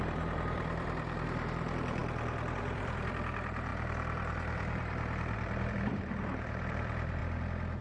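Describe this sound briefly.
Ford 555D backhoe's four-cylinder diesel engine running steadily.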